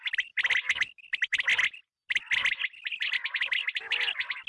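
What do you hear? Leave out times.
Common quail calling: a loud, rapid, near-continuous run of high-pitched chirping notes, broken by a few short pauses.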